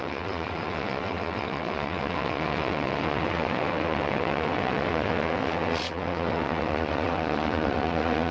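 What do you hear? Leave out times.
Diesel-electric freight locomotives of a loaded coal train running past, a steady low engine drone with rail and car noise.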